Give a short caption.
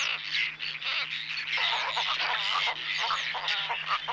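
A large flock of cattle egrets and other waterbirds calling together.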